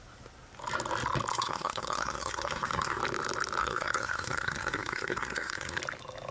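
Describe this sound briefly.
Tea poured from a teapot and hot water run from a samovar's tap into cups, the pitch of the stream rising as each cup fills.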